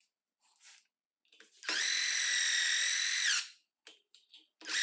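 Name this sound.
impact driver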